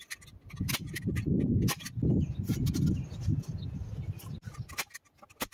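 Chicken wire being handled and rattled against a wooden fence post, a scatter of sharp clicks over low rustling, with a few louder clacks from a manual staple gun fastening the mesh near the end.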